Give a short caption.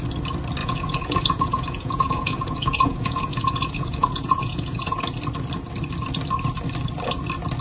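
A thin stream of water trickling from a tap, with many quick wet ticks and splashes as two cats lap at the stream with their tongues.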